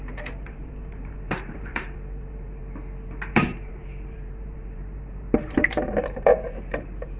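A few sharp taps on a plastic grinder jar, then, about five and a half seconds in, a quick cluster of knocks and clatters as yogurt is spooned into the jar, over a steady low hum.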